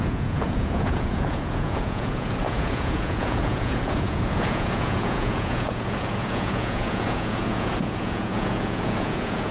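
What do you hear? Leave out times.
Twin outboard engines of a passing center-console powerboat running at speed over wash and wind noise on the microphone.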